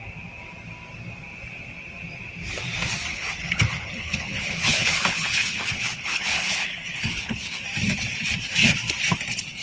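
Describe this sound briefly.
Wind gusting in a snowstorm, buffeting the microphone with a low rumble.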